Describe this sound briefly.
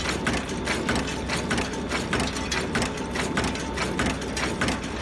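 Bearing-roller cold forging machine running at high speed: a fast, regular clatter of forming strokes over the steady low hum of its drive.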